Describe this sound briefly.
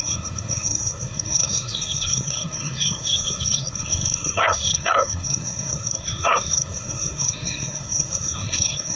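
Steady trilling of crickets.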